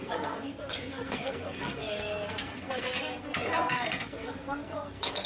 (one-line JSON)
{"title": "Calle Marx, Madrid, España - Snack Bar", "date": "2018-11-29 18:30:00", "description": "This audio shows the different sounds that we can hear in the snack bar of the Faculty of Philosophy of the University.\nYou can hear:\n- Waiter / Client talking\n- Dish, Glass, and Cutlery noises\n- Coin noise\n- Background Voices\n- Dishwasher\nGear:\n- Zoom h4n\n- Cristina Ortiz Casillas\n- Erica Arredondo Arosa\n- Carlos Segura García", "latitude": "40.55", "longitude": "-3.70", "altitude": "724", "timezone": "Europe/Madrid"}